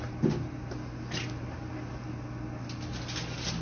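Tabletop autoclave being opened: its door latch handle turned and the chamber door swung open, with a knock and a few clicks. Near the end a sterilization pouch crinkles as it is lifted out, all over a steady low hum.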